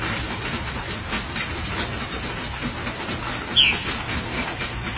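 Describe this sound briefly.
A deer drinking milk, with faint, irregular sucking clicks over a low background hiss.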